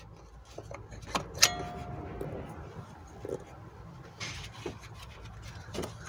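Distributor cap being worked loose and pulled off a Volvo B230F engine's distributor: scattered clicks and rubbing of plastic and glove, with one sharp click that rings briefly about one and a half seconds in, and a short scrape near the end.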